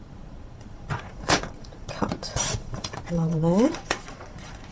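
A sliding-blade paper trimmer cutting a strip of patterned paper on the diagonal: a sharp click about a second in, then a brief hiss of the blade running through the paper. A short murmured voice rises in pitch near the end.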